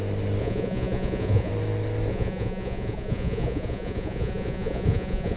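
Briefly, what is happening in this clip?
Suzuki GSX-R1000 K7 inline-four engine running steadily while the motorcycle is ridden along a road.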